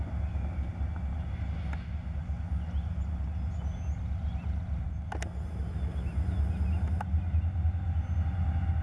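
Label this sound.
diesel locomotive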